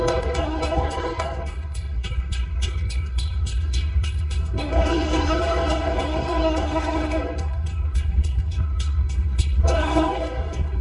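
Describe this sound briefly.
Safetran mechanical crossing bell ringing rapidly and without a break, while an approaching Union Pacific freight locomotive sounds its horn in six blasts.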